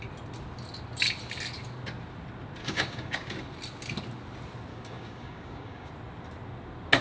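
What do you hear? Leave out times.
Keys jangling and clinking in a door lock in a few short bursts.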